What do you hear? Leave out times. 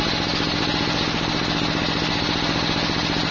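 Homemade circular sawmill running: its single-cylinder diesel engine drones steadily while the spinning saw blade rips along a coconut-wood log.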